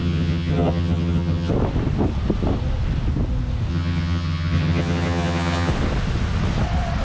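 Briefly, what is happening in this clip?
Steady wind buffeting the camera microphone with a heavy low rumble, over the wash of small waves breaking on the beach.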